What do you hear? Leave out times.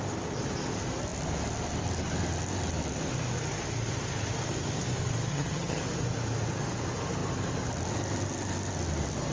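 Bajaj Pulsar 220's single-cylinder engine running at low speed in slow traffic, with a truck's engine close ahead and a steady hiss of road noise.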